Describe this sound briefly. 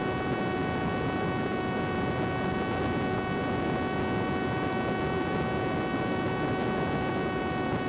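Parrot Disco fixed-wing drone's electric motor and rear propeller whining steadily at high power in fast level flight, with a constant pitch, over a heavy rush of wind noise.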